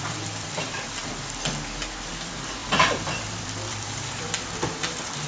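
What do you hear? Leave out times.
Parmesan-breaded chicken breasts frying in a nonstick skillet: a steady sizzling hiss with a few light clicks and pops.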